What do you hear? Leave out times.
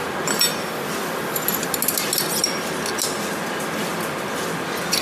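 Scattered metal clinks, taps and knocks from handling a steel multi-cavity mould on a silicone moulding press, over a steady workshop hum.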